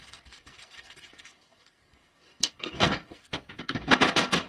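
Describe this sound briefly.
Aerosol spray can hissing in a few bursts over a cast-iron lever-type shock absorber held in a bench vise.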